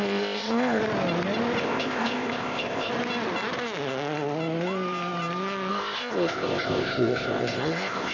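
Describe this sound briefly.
2015 Hyundai i20 WRC's 1.6-litre turbocharged four-cylinder revving hard while the car slides on loose ground, its pitch swooping up and down again and again, with tyre squeal.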